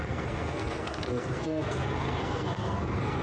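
Steady low hum of distant vehicle engines idling and running.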